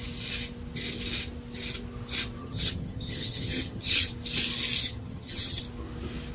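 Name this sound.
safety razor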